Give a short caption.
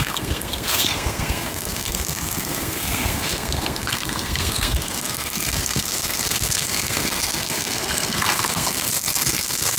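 Flour-coated brook trout frying in hot bacon grease in a pan.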